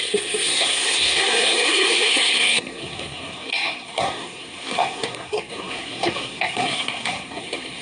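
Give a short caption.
Chana dal and basmati rice sizzling in hot oil in a metal pot.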